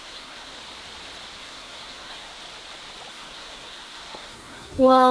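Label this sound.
ambience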